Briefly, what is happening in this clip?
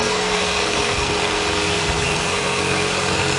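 Electric jigsaw sawing into a rubber car tyre's tread.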